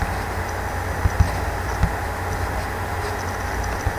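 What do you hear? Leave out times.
Steady low hum and hiss of background noise on the microphone.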